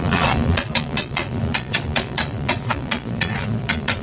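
A flat metal spatula striking and scraping a large flat metal tava griddle while tava pulao is mixed on it. It is a quick, irregular run of sharp clanks, about four a second, over a steady low hum.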